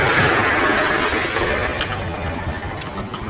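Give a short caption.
A vehicle passing close by.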